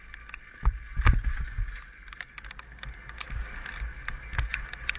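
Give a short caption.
Mountain bike descending a loose gravel and dirt trail, heard from a helmet-mounted mic: a steady rush of wind, with tyre and rattle noise over bumps.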